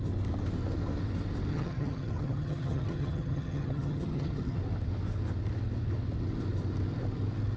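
Adventure motorcycle riding a loose gravel road, its engine running steadily under the noise of the tyres on the stones.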